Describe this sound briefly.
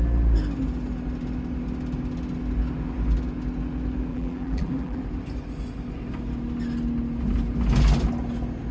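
Go-Ahead London bus SE64's engine running on board while the bus is under way; the bus has a leaking turbo.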